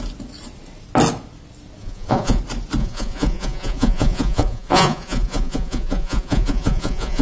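Chef's knife finely chopping onion on a wooden cutting board: rapid chops, several a second, in runs with short pauses and two louder knocks, one about half a second in and one about four and a half seconds in.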